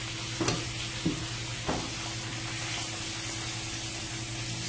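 Eggs frying in a skillet with a steady soft sizzle. A low hum runs underneath, and a few light knocks come in the first half.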